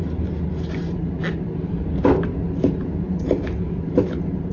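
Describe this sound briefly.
A kitchen knife chopping capers on a plastic cutting board, about a dozen even chops, after a few scattered knocks.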